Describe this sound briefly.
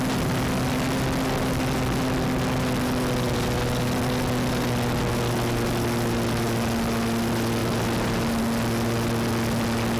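Motor and propeller of a GWS Focke-Wulf 190 RC model plane, recorded very loud from a camera on board.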